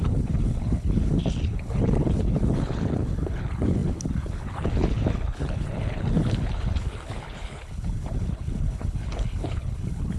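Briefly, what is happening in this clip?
Wind buffeting an action camera's microphone: a loud, gusting low rumble that swells and dips.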